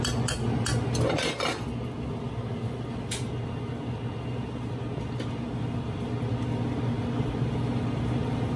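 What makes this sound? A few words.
spoon and pot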